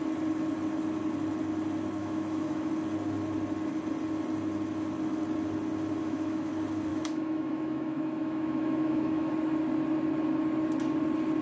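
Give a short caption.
Steady electric hum of an induction cooktop and its cooling fan running under a pot of dal being brought to the boil, with a few faint clicks.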